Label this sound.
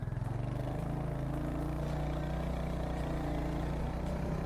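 motorcycle engine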